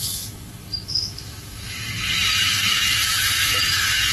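Small hobby servos in a robot replica give a few short, faint, high chirps as they move. From about two seconds in, a steady high hiss rises and holds.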